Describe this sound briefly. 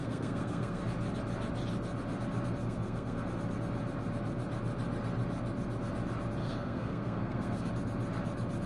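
Colouring on paper: a steady, scratchy rubbing of the colouring tool across the page, over a steady hum.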